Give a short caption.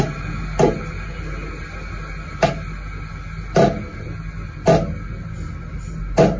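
Water drops falling from a tap into a ceramic washbasin: six separate drips at irregular intervals, over a low steady room hum.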